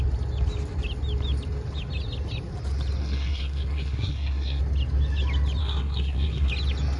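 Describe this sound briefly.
A flock of chickens calling, with many short high cheeps that fall in pitch throughout, and some clucking. Under the calls runs a steady low rumble.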